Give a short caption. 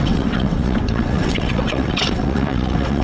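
Light clicks and knocks of gear being handled aboard an aluminum jon boat, over a steady low rumble.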